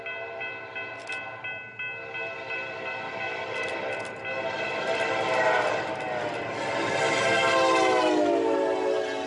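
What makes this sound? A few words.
train horn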